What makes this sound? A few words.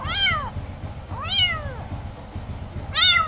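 kitten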